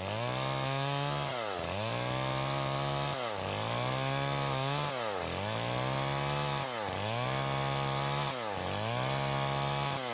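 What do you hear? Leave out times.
Stihl MS 381 two-stroke chainsaw ripping lengthwise along a squared log.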